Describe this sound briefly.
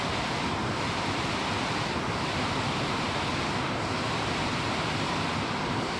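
Water spilling over a small concrete dam spillway: a steady rushing.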